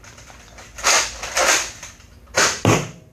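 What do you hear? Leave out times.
Modified Nerf Retaliator pump-action dart blaster being primed and fired again and again.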